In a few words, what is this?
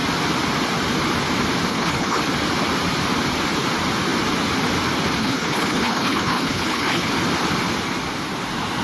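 rapids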